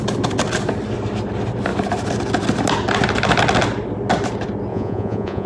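Dry pizza crust mix pouring from its bag into a stand mixer's steel bowl, the bag crinkling and rustling, busiest about two and a half to three and a half seconds in. After that, only a few light ticks as the emptied bag is handled.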